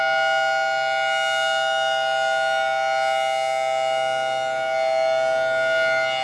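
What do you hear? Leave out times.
Outdoor tsunami warning siren sounding a long, steady tone made of two close pitches, with no rise or fall, during a test of the warning system.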